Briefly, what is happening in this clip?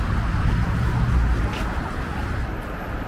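Busy city street traffic: a steady rumble of passing cars and other vehicles, with engines swelling louder as vehicles go by.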